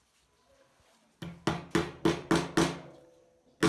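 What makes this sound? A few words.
hammer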